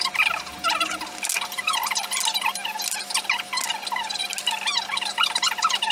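Small scratching and scraping of a thin metal marking point on oak domino blanks through a paper template, with a few sharp knocks of the wooden blanks being handled, the loudest about a second in. A faint steady hum runs underneath.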